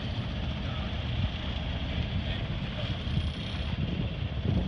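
Wind buffeting the microphone on the deck of a sailboat under way, a steady loud rushing over a low rumble.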